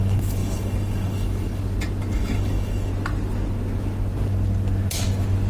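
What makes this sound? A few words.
water stirring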